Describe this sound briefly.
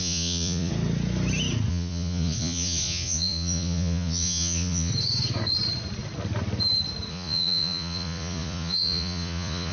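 A steady low engine hum.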